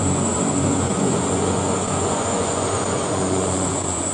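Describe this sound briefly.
Light diesel trucks' engines labouring up a steep hairpin climb.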